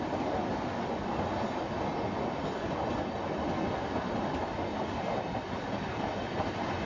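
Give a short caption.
Passenger coaches of an Indian Railways express train rolling past at speed, their wheels clattering over the track.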